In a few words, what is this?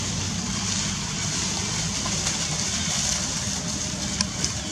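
footsteps on leaves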